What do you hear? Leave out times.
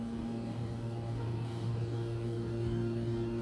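Hydraulic metal baler's power unit running: electric motors driving the hydraulic pumps give a steady hum with several tones.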